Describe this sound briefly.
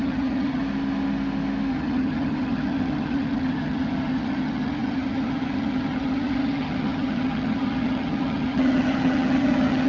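Restored vintage Christie 6/12-volt battery charger running, its transformer humming steadily with a hiss over it.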